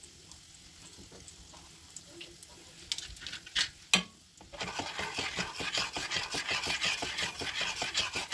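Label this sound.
stirring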